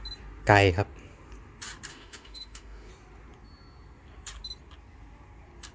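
Autofocus drive of a Sony LA-EA4 adapter's built-in motor turning a Zeiss Sonnar 135mm f/1.8 A-mount lens as focus racks between near and far subjects, heard as several brief clicks. There are also two short high beeps, about two and a half and four and a half seconds in.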